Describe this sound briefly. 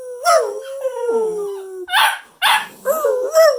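Cocker spaniel howling in repeated phrases. Each phrase opens with a few short rising yips and settles into a long held note that slowly falls, with short breaks between phrases.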